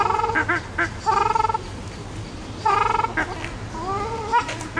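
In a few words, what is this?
shelduck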